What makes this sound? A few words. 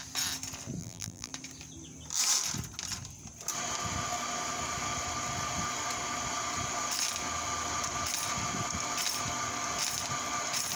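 drain cleaning machine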